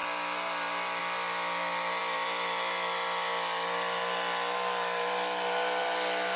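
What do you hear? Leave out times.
Gasoline V8 of a square-body Chevrolet 4x4 pulling truck held at high revs under full load while dragging a weight-transfer sled.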